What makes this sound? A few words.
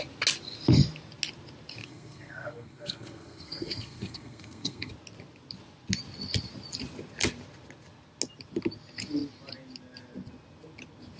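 tape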